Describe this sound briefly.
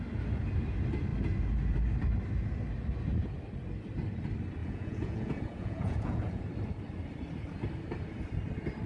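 Container freight wagons rolling past.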